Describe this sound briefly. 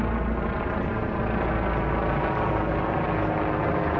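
Helicopter flying low overhead, its rotor and engine noise loud and steady throughout.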